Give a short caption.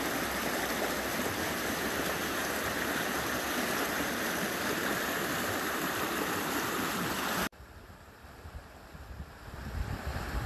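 Rain-swollen creek running high and fast over a rock ledge and around boulders, a steady, dense rush of water.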